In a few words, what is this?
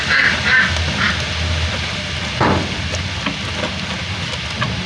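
duck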